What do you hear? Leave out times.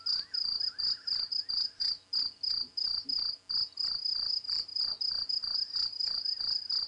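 Chorus of crickets: a loud, continuous high trill with rapid pulsing.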